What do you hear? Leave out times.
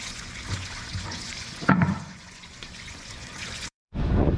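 Running water trickling.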